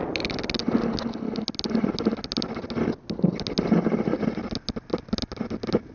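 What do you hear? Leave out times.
A mountain bike rolling on asphalt: a steady rumble from the knobby tyres, with frequent rattling clicks and knocks from the bike.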